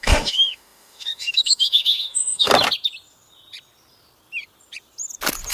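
Miniature clay bricks clicking as they are set down on a cement slab: two sharp knocks at the start and one about two and a half seconds in, with small birds chirping in between. Near the end, a rough, gritty scraping of a mini trowel working cement mortar.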